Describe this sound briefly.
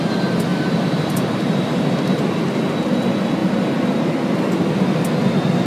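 Steady airliner cockpit noise on final approach: a dense rush of airflow and engine noise, with thin engine whines that drift slowly up and down in pitch.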